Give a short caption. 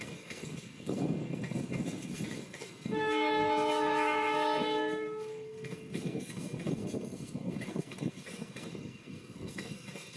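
Empty container flat wagons of a long freight train rolling past at speed, their wheels clattering over the rail joints.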